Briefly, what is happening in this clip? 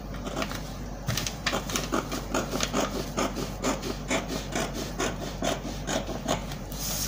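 Pattern paper being cut with scissors and handled: irregular snips, scrapes and rustling as the drafted sleeve is slashed along a line and a piece taken out.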